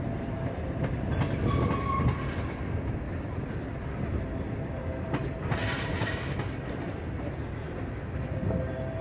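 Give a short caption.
Freight train cars, covered hoppers and tank cars, rolling steadily past with a low rumble and the clickety-clack of wheels over the rail joints. A faint wheel squeal comes and goes a few times.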